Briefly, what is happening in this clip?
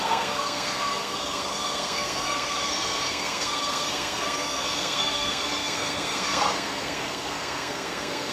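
Sawmill line machinery running steadily: a Perun multi-blade circular saw machine and its roller conveyors give a continuous hum and whine.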